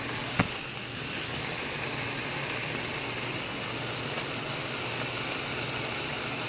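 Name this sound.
frying fish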